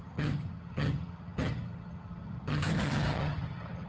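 A volley of black-powder muskets fired by a line of reenactors: one loud, ragged, drawn-out crack a little under three seconds in. Before it come three short sharp reports about half a second apart.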